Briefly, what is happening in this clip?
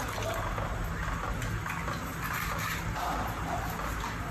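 Chicken tom yum broth bubbling at a boil in a stainless steel pot, with irregular small pops.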